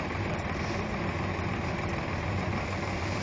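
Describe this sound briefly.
Punni groundnut combine harvester running steadily: its engine and threshing machinery make a constant low hum with an even noise over it.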